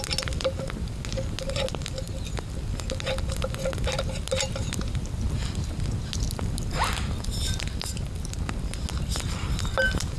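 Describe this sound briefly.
Small campfire kindling crackling and snapping, with crunching and tearing of twigs and bark being handled.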